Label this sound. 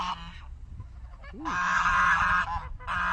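goose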